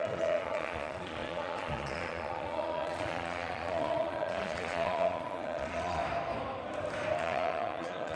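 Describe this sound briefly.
A basketball being dribbled on a gym floor, the bounces echoing around the hall, under indistinct voices of players and spectators.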